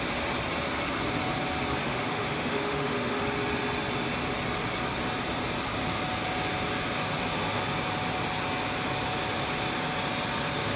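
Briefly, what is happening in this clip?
Plastic film extrusion machine running: a steady mechanical whirr and hum from its motors and rollers.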